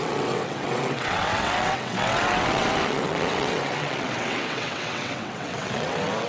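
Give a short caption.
Several demolition-derby pickup truck engines revving up and down over one another as the trucks push and ram, with a few sharp bangs of metal hitting metal.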